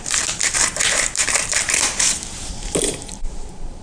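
Trading cards and their plastic holders and packaging being handled: a run of light clicks and rustles, with a sharper click about two seconds in and another near three seconds.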